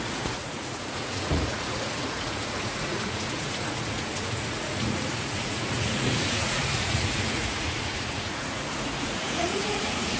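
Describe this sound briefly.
Heavy rain falling steadily, splashing on a wet road and pavement, with a few dull knocks.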